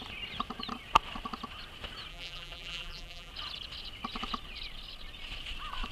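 Birds calling outdoors: many short chirps over a steady chorus, with clusters of repeated clucking calls and a single sharp click about a second in.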